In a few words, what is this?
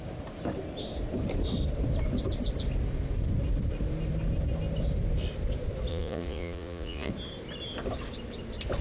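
boat hull water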